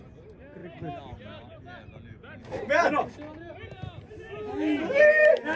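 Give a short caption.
Football players shouting to each other across an outdoor pitch.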